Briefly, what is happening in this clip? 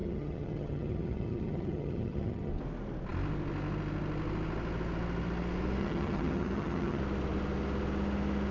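Cat 420F backhoe loader's diesel engine working steadily as it pushes snow.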